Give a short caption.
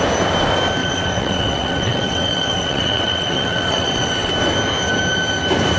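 Heavy hoisting gear straining as a steel oil-drilling derrick is raised.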